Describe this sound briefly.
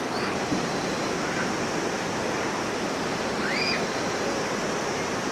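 Steady rushing of flowing water, like a mountain river or stream, with a couple of short high chirps.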